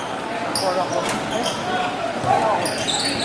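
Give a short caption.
Basketball game in a large echoing gym.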